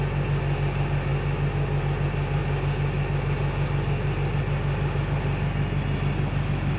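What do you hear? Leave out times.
A steady low machine hum, unchanging in level throughout.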